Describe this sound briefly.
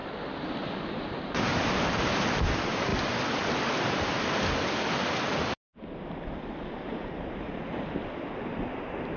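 Whitewater rapids rushing past the kayak, a steady roar of churning creek water close to the microphone.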